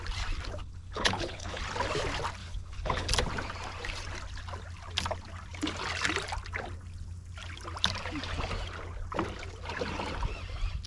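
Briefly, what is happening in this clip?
Wind rumbling on the microphone and water washing against a small outrigger boat's hull, rising and falling irregularly, with a few sharp clicks.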